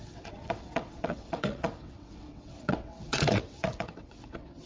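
Irregular clicks and knocks of a screwdriver working a screw and handling hard plastic parts while the swing-arm linkage is fastened to an electric stand fan's gearbox. A quick run of clatter comes a little past the middle.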